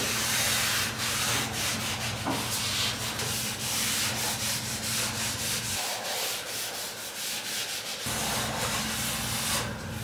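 Cloth rag rubbing wood stain onto a bare wooden staircase: repeated wiping strokes of cloth on wood.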